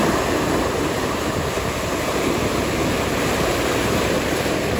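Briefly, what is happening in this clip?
Ocean surf.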